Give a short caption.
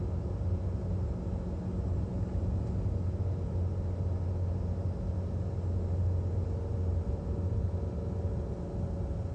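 Engine and road noise of a moving vehicle heard from inside, a steady low drone with a faint engine hum that drifts slowly in pitch.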